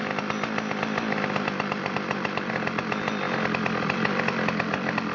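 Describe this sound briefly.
Two-stroke chainsaw engine running steadily at an even speed.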